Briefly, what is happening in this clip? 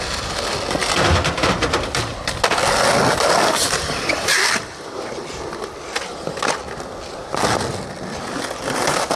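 Skateboard wheels rolling over rough concrete, broken by repeated sharp clacks of the board popping and landing.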